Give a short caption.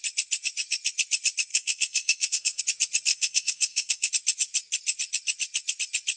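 A walang kecek bush cricket (katydid) calling.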